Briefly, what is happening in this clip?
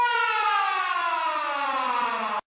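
A siren winds up in pitch, holds a steady wail.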